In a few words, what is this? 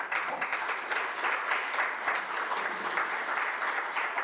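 applause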